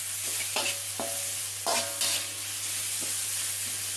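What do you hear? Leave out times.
Chopped shallots and spice paste sizzling in oil in a wok, with a spatula stirring and scraping the mix, making frequent short clacks against the pan.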